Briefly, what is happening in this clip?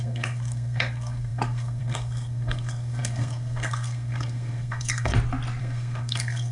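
Close-miked biting and chewing of sauce-coated boneless fried chicken, with crunching and many small crackles, and a few louder low thumps. A steady low hum runs underneath.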